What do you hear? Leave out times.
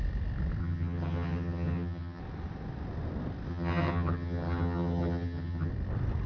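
Wind rushing over the camera's microphone in flight, a steady rush that swells and drops in gusts, with a faint steady high tone under it.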